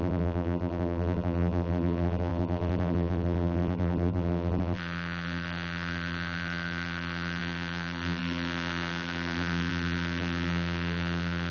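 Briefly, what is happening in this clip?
Land Rover Discovery 2 Td5 five-cylinder turbodiesel on the move.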